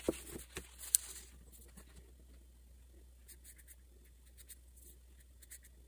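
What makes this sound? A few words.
paintbrush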